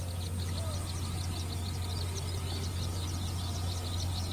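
A steady low hum, with many quick high chirps of small birds scattered over it.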